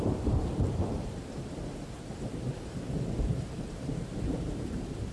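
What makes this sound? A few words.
thunderstorm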